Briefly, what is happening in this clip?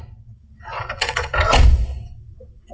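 A motherboard and its mounting hardware being handled on a wooden desk: a few light clicks.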